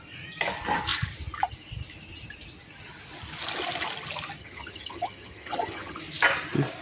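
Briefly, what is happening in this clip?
Water splashing and dripping as a wet cast net is gathered and lifted out of a pond, in scattered short splashes and drips.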